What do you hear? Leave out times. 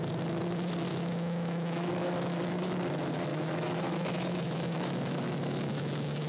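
Engines of several old saloon cars racing together on a loose dirt field track: a loud, steady drone of overlapping engine notes.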